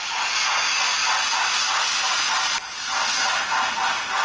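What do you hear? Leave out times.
Sound-fitted Hornby Duchess (R2894XS) 00-gauge model of an LMS Coronation-class steam locomotive.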